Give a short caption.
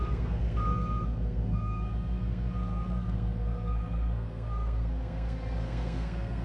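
Diesel engine of a Cat mini excavator running steadily under work.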